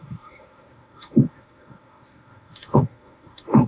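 Three soft computer mouse clicks, spaced about a second and a half then under a second apart, each a faint tick followed by a duller click, as vertices are picked in the modelling software.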